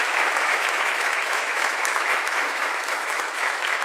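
Church congregation applauding, a dense, steady clapping that eases slightly near the end.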